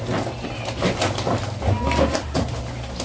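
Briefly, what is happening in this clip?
Clothes being scrubbed and kneaded by hand in a plastic basin of soapy water.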